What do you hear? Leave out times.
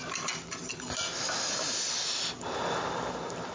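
Tableware being handled: a wooden spoon scooping from an earthenware pot and knocking against the pot and bowls, with scattered clinks and several short scraping or rustling bursts.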